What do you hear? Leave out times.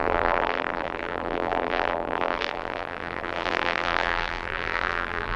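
Model jet turbine engine of a CARF Models Mephisto RC jet running in flight, a steady whine with a dense rushing exhaust.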